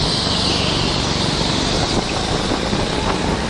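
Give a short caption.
Indoor go-kart engine running steadily at racing speed, heard from on board.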